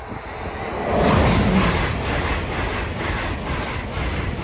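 Train passing the level crossing at speed: a loud rush of wheel and air noise builds about a second in, with a steady rapid clatter of wheels over the rails.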